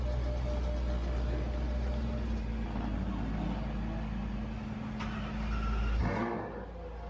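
Maserati Levante Trofeo's twin-turbo V8 running at idle with a steady deep drone. About six seconds in it swells briefly, then the deep low part of the sound drops away.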